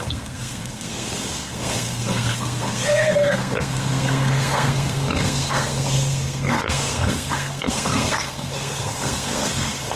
Soundscapes > Nature
Pigs grunt and oink
Recorded in a farm at Ourches village (Drome, France) with a stereo microphone audiotechnica BP4025. Enregistré à Ourches dans la Drôme (France) avec un micro stéréo audiotechnica BP4025.
oink, cochon, farm, pig